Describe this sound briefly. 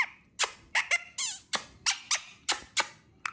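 Indian ringneck parakeet whistling a short wavy rising-and-falling tune.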